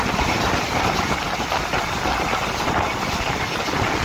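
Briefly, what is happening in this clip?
BR Standard Class 4 4-6-0 steam locomotive 75014 Braveheart and its train running along the line, heard from aboard the train: a steady rumble of wheels on rail with frequent irregular clicks and knocks.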